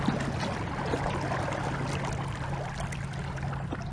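Water rushing and splashing along a small boat's hull as it moves through calm water, with a steady low hum underneath and scattered small splashes.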